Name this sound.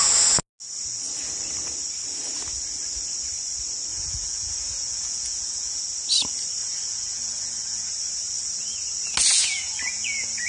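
air rifle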